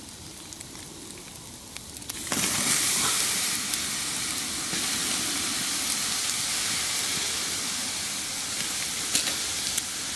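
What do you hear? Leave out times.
T-bone steak sizzling on a hot grill grate, a steady hiss with scattered crackles and pops.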